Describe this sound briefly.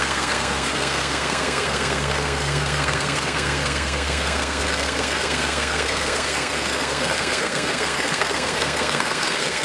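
Spring water gushing out of a rocky cave mouth, a steady rushing.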